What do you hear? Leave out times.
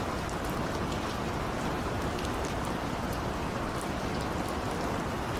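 Steady rain falling, an even hiss with scattered sharp drop ticks.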